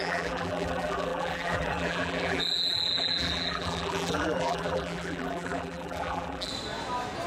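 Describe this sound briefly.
A volleyball rally echoing in a large gymnasium.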